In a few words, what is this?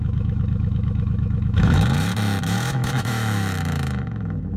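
pickup truck engine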